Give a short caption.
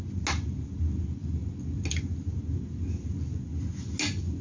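Spoon and fork clinking and scraping now and then on a ceramic plate of rice, as scattered sharp clicks over a steady low hum.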